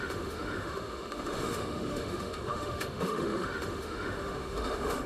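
Noise inside a moving tram's driver's cab as it runs along the rails: a steady rumble with scattered clicks and rattles.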